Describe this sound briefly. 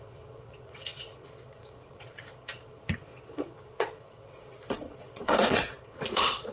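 Kitchen handling sounds made out of shot, over a faint steady hum.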